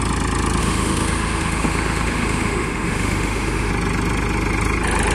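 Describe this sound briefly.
Powertrac Euro tractor's diesel engine running steadily as it pulls a disc plough.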